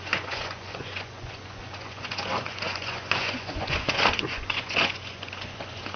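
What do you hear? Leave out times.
Shiny wrapping paper crinkling and rustling as a basset hound puppy bites and tugs at a wrapped present, in short irregular bursts.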